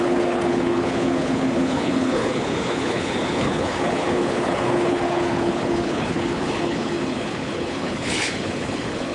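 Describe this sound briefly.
JR 185 series electric train pulling away and accelerating past.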